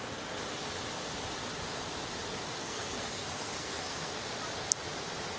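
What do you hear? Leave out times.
Creek running high after rain, a steady rush of water over rocks.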